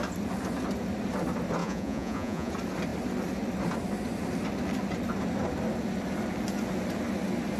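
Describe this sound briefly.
JCB backhoe loader's diesel engine running steadily under load, with irregular knocks and scraping as the bucket digs into dirt and stones.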